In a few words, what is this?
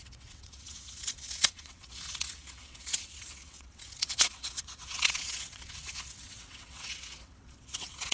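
floral foam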